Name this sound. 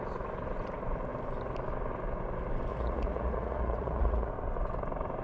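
aircraft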